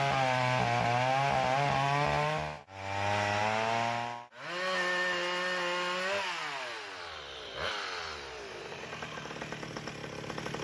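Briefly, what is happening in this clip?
Two-stroke gas chainsaws, a yellow McCulloch among them, running at high revs and cutting through log rounds in a string of short clips.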